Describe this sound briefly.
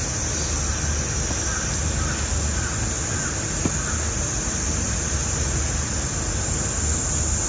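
Steady, high-pitched chorus of summer cicadas over a low outdoor rumble.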